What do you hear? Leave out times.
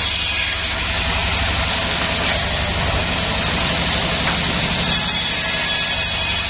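Band sawmill running steadily, a low pulsing drone from its drive under the hiss of the band blade ripping lengthwise through a wadang log as a board is sawn off.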